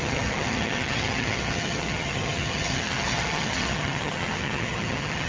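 Tata Vista's diesel engine idling steadily with the bonnet open while its fuel-injection pump setting is adjusted.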